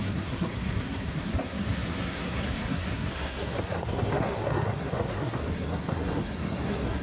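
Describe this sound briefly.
Union Pacific freight train's locomotive air horn sounding two chords.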